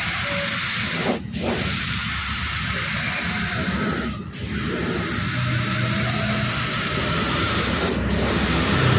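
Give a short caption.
Gravity-feed spray gun hissing as it sprays a melamine lacquer finish. It comes in bursts, cut by brief breaks where the trigger is let go.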